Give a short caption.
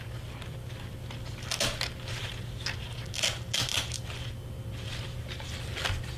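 Light rustling and crinkling as hands handle a satin ribbon bow against a wreath of cardstock leaves.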